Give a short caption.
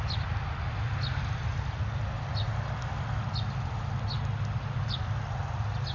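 Two Claas Lexion combine harvesters running while cutting grain.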